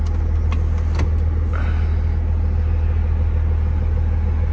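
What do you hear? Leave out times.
2012 BMW X5 diesel idling, heard from inside the cabin as a steady low hum.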